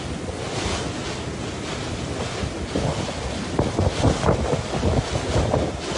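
Tropical cyclone winds blowing hard, with strong gusts buffeting the phone's microphone as repeated low thumps from about three and a half seconds in.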